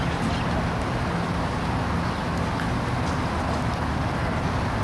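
Steady low outdoor rumble of road traffic.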